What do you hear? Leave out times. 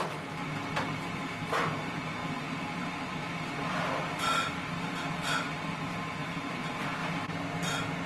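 Busy kitchen: irregular clanks and knocks of metal utensils against pans and dishes over a steady background hum.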